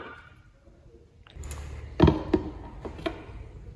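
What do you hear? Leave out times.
Metal clinks and knocks of steel bolts being handled and dropped into the main bearing cap girdle on a Honda D16 aluminium engine block: a few scattered clicks.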